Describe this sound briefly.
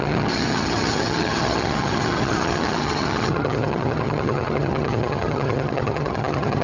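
Helicopter rotor and turbine noise: first a Coast Guard MH-65 Dolphin running on the ground with its rotor turning.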